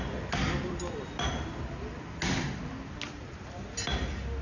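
Heavy butcher's knife chopping beef on a wooden chopping block: about five sharp chops at uneven intervals, two of them close together near the end.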